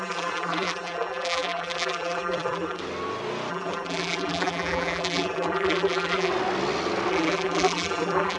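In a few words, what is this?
car engine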